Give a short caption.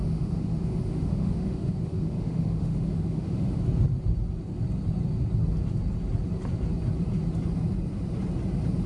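Airbus A320-214's CFM56 turbofan engines at taxi power, heard inside the cabin: a steady low hum with a thin high whine as the jet taxis.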